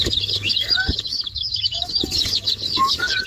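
A box-load of newly delivered baby chicks peeping: a dense, unbroken chorus of rapid high-pitched peeps, with a few lower chirps that slide upward. The chicks are really loud and lively.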